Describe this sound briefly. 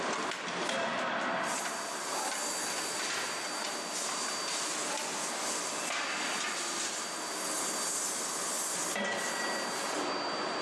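CNC die forging hammer striking red-hot steel in its dies: sharp metal blows come at irregular intervals over a loud, steady industrial din.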